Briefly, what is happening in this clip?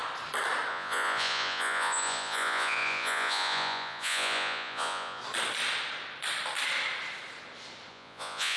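Table tennis rallies: a celluloid-type ball struck by paddles and bouncing on the table in quick alternating clicks, with a short ring off the hall's walls.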